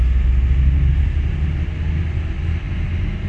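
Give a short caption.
A Boeing 737-800's CFM56-7B turbofan engines running at high thrust as the airliner rolls for takeoff.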